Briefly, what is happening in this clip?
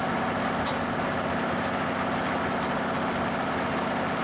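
Antique circular sawmill: the engine-driven blade runs steadily.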